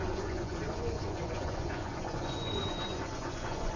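Low, steady bubbling and hiss of mutton cooking down in oil in a pot on the stove, with a brief thin high tone a little past halfway.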